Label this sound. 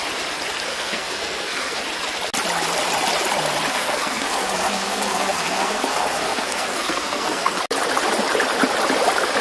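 stream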